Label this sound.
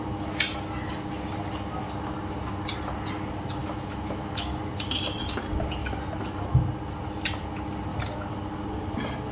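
cutlery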